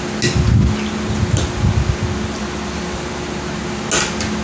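Metal fork clinking and scraping on a ceramic plate a few times, with the sharpest clink about four seconds in, and soft chewing sounds between the first clinks. A steady low hum runs underneath.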